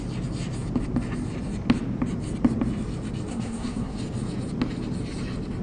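Chalk scratching across a blackboard as words are written by hand, with a few sharp taps of the chalk against the board.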